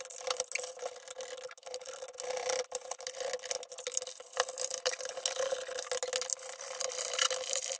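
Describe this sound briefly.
Toothbrush bristles scrubbing a plastic washing-machine detergent drawer in quick, scratchy back-and-forth strokes.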